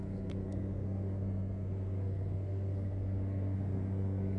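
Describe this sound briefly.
Propeller airplane in cruise, heard from inside the cabin: a steady engine and propeller drone with a low hum and evenly spaced higher tones over rushing air noise.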